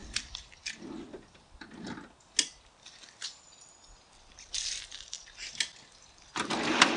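Gear being handled at the open back of a van: scattered clicks and knocks with soft rustling, then a louder scuffling stretch near the end that finishes in a sharp knock.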